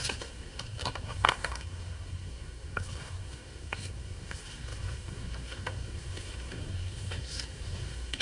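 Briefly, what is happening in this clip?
Cellophane shrink wrap on a CD jewel case torn open and peeled off, crinkling, with clicks from the plastic case being handled and opened.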